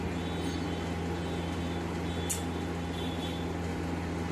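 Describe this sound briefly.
Steady low machine hum, even in level throughout.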